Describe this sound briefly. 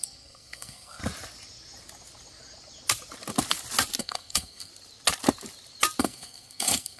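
Machete chopping cassava, hacking the tubers off their woody stems: single sharp chops at irregular intervals.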